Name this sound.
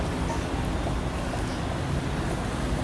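wind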